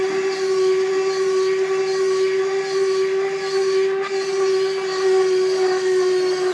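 Electric retract units of a model Cessna's landing gear running as the gear swings down to extended: a steady whine for about seven seconds that drops slightly in pitch just before it stops.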